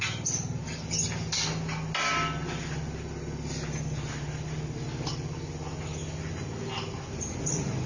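Steel roller chain and drill-rig frame parts being handled during disassembly: a few sharp metal clinks and clanks, the loudest with a brief ring about two seconds in, another near the end. Under them runs a steady low mechanical hum.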